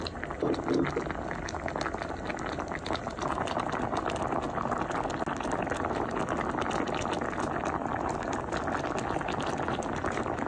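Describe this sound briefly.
Pot of sinigang soup boiling, the broth bubbling steadily.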